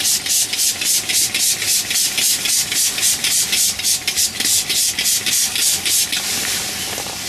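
Trigger spray bottle of leather cleaner squeezed rapidly, about five short hissing sprays a second, misting cleaner over a leather car seat. The strokes stop about five and a half seconds in, and a steadier hiss runs on for a second or so.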